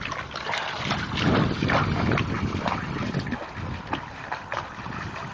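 A Rottweiler wading through a shallow, stony river, splashing and sloshing the water in irregular bursts, heaviest near the start and about one and a half seconds in. Wind rumbles on the microphone.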